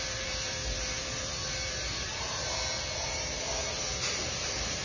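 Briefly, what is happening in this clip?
Electric dog grooming clippers fitted with a number 10 blade running with a steady buzz as they clip a schnauzer's coat.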